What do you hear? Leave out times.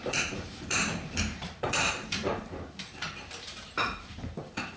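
Kitchen knives chopping on cutting boards.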